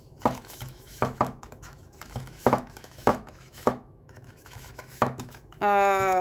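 Small cardboard nail polish boxes being picked up and set down, a series of light taps and knocks with some sliding. Near the end a voice gives a short hum.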